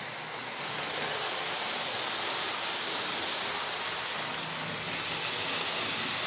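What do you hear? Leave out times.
Hornby Class 43 HST model train running round the layout: a steady rushing of its wheels on the rails and its motor, swelling and fading as the train comes nearer and moves away.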